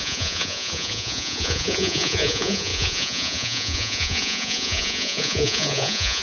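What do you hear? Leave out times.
Chopped onions, bell peppers and cashews sizzling in hot oil in a wok, stirred with a wooden spatula, with scattered clicks and scrapes of the spatula against the pan.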